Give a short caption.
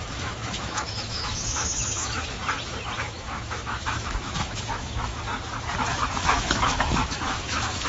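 Dogs panting faintly as they move about, with scattered light steps on sandy dirt.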